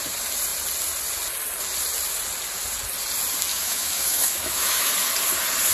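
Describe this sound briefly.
Chicken pieces sizzling in oil in an enamelled steel pan, a steady frying hiss with occasional light clicks as a spatula stirs them.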